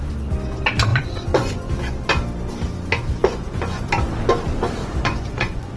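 Wooden spoon stirring chopped garlic in oil in a nonstick pot, knocking and scraping against the pot about a dozen times, roughly twice a second.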